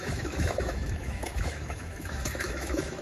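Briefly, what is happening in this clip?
Water and live trout splashing and trickling out of a tipped plastic bucket into a slushy hole in pond ice, with irregular small spatters and crackles.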